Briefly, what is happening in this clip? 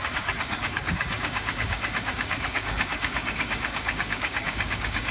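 Tractor engine running steadily.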